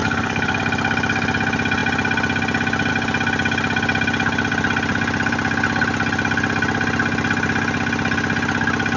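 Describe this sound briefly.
Kubota two-wheel walking tractor's single-cylinder diesel engine running steadily.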